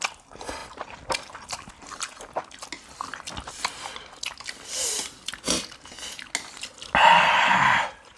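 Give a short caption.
Close-miked eating sounds from people eating instant fire noodles and king crab meat: chewing, wet mouth clicks and smacks, and noodle slurping.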